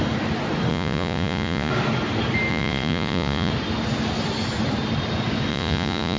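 Steady low rumble of city street traffic with a constant hum underneath.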